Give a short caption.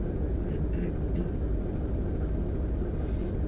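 Diesel engine of a TEM2UM shunting locomotive running steadily under load during post-repair load testing, heard from inside the cab as a constant low rumble.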